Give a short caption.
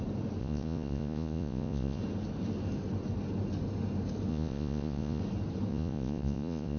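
Steady low drone of a fishing boat's engine underway, mixed with wind and the rush of the sea.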